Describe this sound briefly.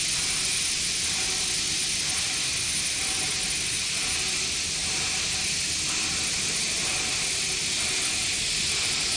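Steady industrial machinery noise in a factory hall: a constant loud hiss with a thin high whine over it and faint hums coming and going underneath.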